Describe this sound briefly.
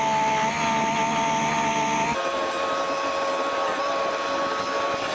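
Chore tractor and feed wagon running: a steady mechanical whine over an engine rumble.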